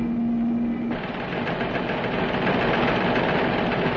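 Engine running with a rapid knocking rattle. A steady hum drops out suddenly about half a second in, and the engine noise becomes louder and rougher.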